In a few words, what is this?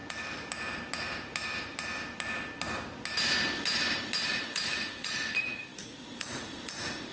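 hammer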